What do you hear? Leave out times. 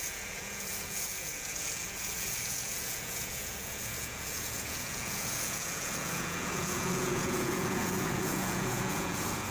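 Car-wash pressure pump running, with the steady hiss of a foam-bottle spray gun.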